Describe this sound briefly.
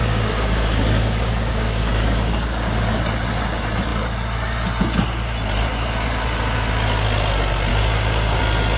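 Heavy diesel engine of a dump truck or bulldozer running steadily at a constant speed.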